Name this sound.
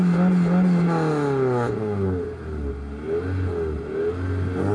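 car exhaust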